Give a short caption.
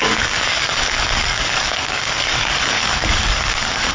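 Mushrooms sizzling in a frying pan as they are stirred with a wooden spatula, with light clicks and scrapes of the spatula.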